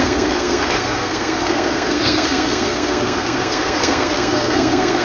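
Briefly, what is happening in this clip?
West Bend Stir Crazy electric popcorn popper heating its kernels: a steady sizzling hiss over the hum of the stirring-arm motor, with a few faint clicks. The kernels are still at the heating stage, not yet popping in earnest.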